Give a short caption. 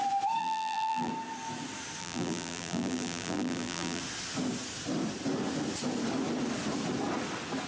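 Steam locomotive No.85 Merlin, a three-cylinder compound 4-4-0, pulling away with its train.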